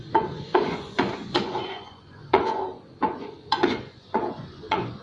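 Spatula knocking and scraping against a frying pan as prawns are stirred and fried: about a dozen sharp taps at roughly two a second, each with a short metallic ring, with a brief pause near the middle.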